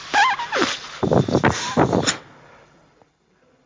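A man blowing hard into a rubber balloon whose end has been cut off, so the air escapes and it will not inflate. There is a wobbling, squawking squeal from the rubber, then breathy puffs, lasting about two seconds.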